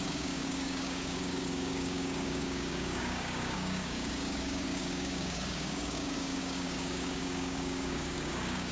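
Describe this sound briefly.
Hud-Son Patriot portable bandsaw mill's engine running steadily under load as its band blade saws lengthwise through a knotty golden birch log.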